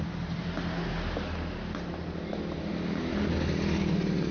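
Motor vehicle engine running steadily, growing louder about three and a half seconds in, with light footsteps ticking about every half second.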